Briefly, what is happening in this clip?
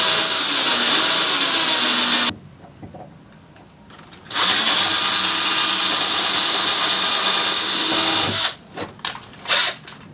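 Cordless drill running into the wooden gunwale and plywood hull.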